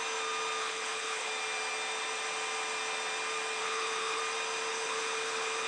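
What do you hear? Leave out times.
Evolution S28MAG magnetic drill running with a 1 1/8 in annular HSS cutter.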